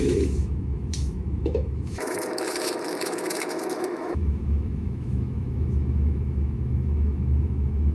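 Thin clear plastic wrapper crinkling and rustling as a small plastic figure piece is unwrapped and handled, with a few light clicks. The crinkling is loudest from about one and a half to four seconds in.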